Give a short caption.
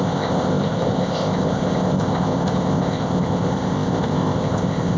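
Semi-truck's diesel engine running steadily with road noise, heard from inside the cab while driving.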